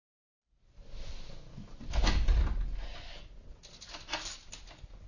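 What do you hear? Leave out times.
A door being worked by a cat: the lever handle and latch rattle and the door knocks and bumps as the cat hangs from the handle and scrabbles at it.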